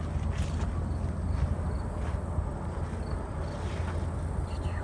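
Outdoor ambience: a steady low rumble with faint, short, high insect chirps about once a second.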